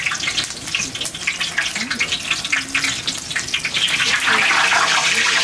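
Batter-coated eggplant slices (beguni) deep-frying in hot oil in a large karahi: a steady crackling sizzle that swells louder about four and a half seconds in, then drops off suddenly about a second later.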